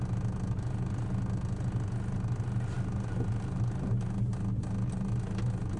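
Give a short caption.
Volkswagen Golf GTI rally car's four-cylinder engine running steadily, heard from inside the cabin.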